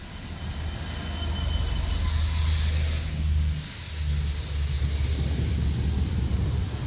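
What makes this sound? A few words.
diesel locomotive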